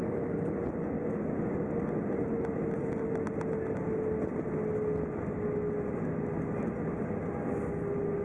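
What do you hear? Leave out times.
Airbus A320 cabin noise on the ground after landing.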